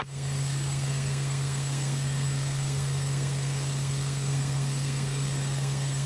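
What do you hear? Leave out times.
Aircraft radio static in the headset audio: a loud, even hiss with a low steady hum. It cuts out and back in several times, with a click each time it opens.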